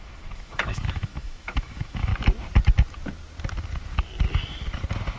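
A quick, irregular run of clicks and knocks, several close together and loudest about three seconds in.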